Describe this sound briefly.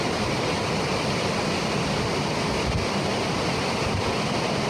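Dangar Falls, a waterfall plunging into its pool, giving a steady, even rushing roar, with a few soft low thumps.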